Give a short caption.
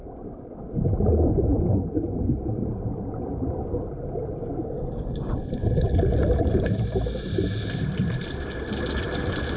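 Underwater: air bubbles venting from the scooters' air-fed diving helmets, rushing and gurgling in repeated surges.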